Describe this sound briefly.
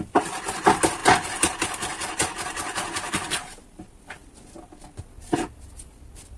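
Kitchen knife cutting vegetables on a wooden cutting board.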